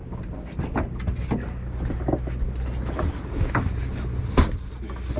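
Steady low hum of the party boat's engine, with scattered small clicks and knocks and one sharp knock near the end.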